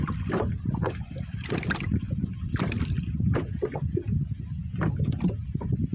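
Low rumble of wind on the microphone and water against a small boat, with scattered irregular clicks and knocks.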